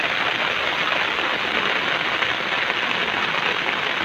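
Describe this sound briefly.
Steady rain falling on leafy garden shrubs, an even hiss of drops.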